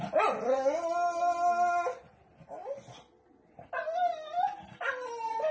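A dog howling and whining: one long held cry about half a second in, then two shorter wavering cries in the second half.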